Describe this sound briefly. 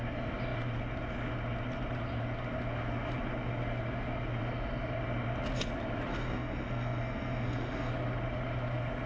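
Steady low hum and rolling noise of a vehicle moving along a street at an even speed, with a few faint clicks.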